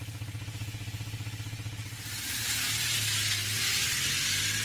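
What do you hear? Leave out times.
Small air-cooled flat-twin Citroën engines running on the move, heard from one of the cars, with a steady low engine hum.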